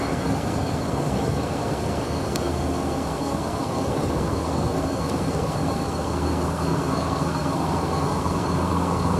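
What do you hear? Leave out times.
Brantly B-2B light helicopter running steadily.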